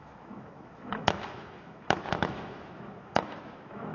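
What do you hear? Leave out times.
Aerial firework shells bursting one after another.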